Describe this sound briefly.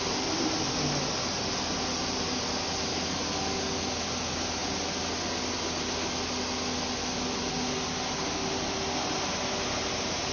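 Twin-screw PVC pipe extrusion line running: a steady mechanical hum and whir from its motors and pumps.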